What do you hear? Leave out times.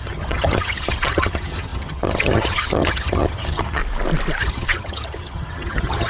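A small boat moving on the water, with irregular knocks and splashes over a steady low rumble.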